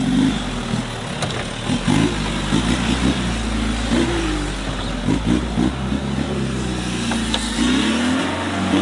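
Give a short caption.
Off-road trial buggy's engine revving up and down in repeated bursts as it climbs over dirt obstacles.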